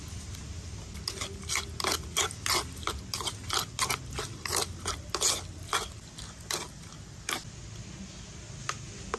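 A quick run of sharp, crisp crunching clicks, about three a second, starting about a second in and stopping about seven seconds in, with a few stray clicks near the end, over a steady low rumble.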